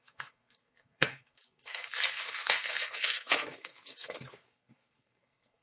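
A Panini Contenders hockey card pack's foil wrapper being torn open and crinkled for about three seconds, after a single sharp click.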